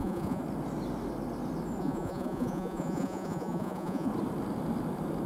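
Steady low rumble of outdoor background noise, with faint bird chirps above it.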